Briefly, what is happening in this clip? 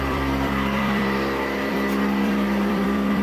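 Sanitaire SC899 direct-air commercial upright vacuum running on carpet: a steady motor hum with a thin high whine.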